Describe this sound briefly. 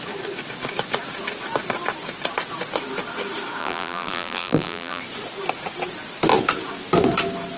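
Cardboard toilet-roll tube being tossed and nudged about by a rabbit on hay bedding: a scatter of light taps and rustles.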